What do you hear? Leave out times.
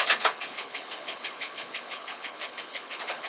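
Running noise heard inside the driving cab of a double-deck regional train.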